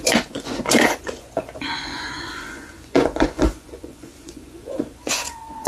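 Scattered small knocks and rustling of craft supplies being handled on a desk. Near the end comes a louder clatter as a stack of clear plastic storage boxes is lifted.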